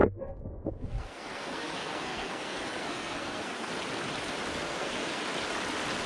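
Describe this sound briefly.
Camera microphone dipped under the water of a shallow rocky river.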